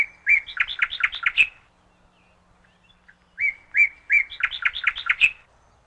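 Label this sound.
bird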